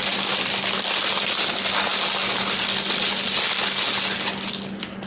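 Town House crackers being crushed by hand and the plastic cracker sleeve crinkling: a continuous crunching and crackling that stops shortly before the end.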